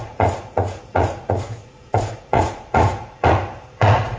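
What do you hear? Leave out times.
Kitchen knife chopping fresh herbs and garlic on a wooden cutting board.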